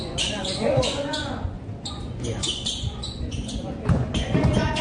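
A basketball bouncing on a painted concrete court during play, a series of short thuds, mixed with talk from players and spectators and a cough about two and a half seconds in.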